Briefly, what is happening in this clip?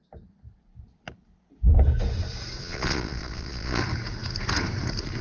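Whirlpool dishwasher's wash cycle heard from inside the tub.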